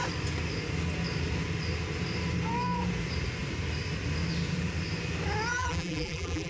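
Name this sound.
cat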